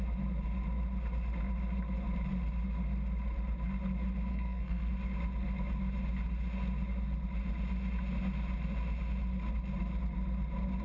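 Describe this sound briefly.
A sailing yacht's inboard engine running at a steady speed while the boat motors along, with the rush of water along the hull. The low rumble is loud and unchanging.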